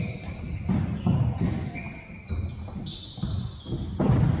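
Futsal ball being kicked and bouncing on a hardwood gym floor, with sneakers squeaking as players run, echoing in a large gym. A loud sharp impact comes about four seconds in.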